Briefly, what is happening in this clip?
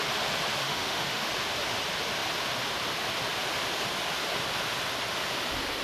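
Running water, a steady rush like a stream or water pouring.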